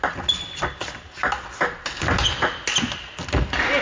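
Table tennis rally: the plastic ball clicking off the rackets and the table in a string of quick, sharp strikes at an uneven pace.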